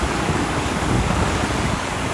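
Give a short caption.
The Aragvi river rushing over shallow rapids: a steady rush of water.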